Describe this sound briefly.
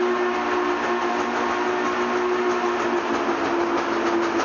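2-8-0 steam locomotive No. 734 hauling a freight, its exhaust beating rapidly.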